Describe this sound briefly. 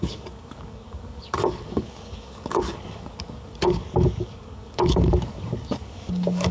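Knife cutting carrot and bell pepper into strips on a cutting board: a long run of irregular chopping strokes.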